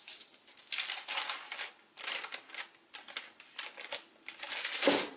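Baking paper rustling and crinkling in a run of short bursts as it is handled and pressed down over dough in a cane proofing basket. Near the end comes the loudest rustle with a soft thud as the basket is turned over onto the paper.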